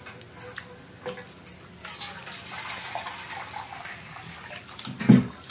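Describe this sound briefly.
Eating rice and dal by hand from a steel plate: soft wet squelching as fingers mix the rice.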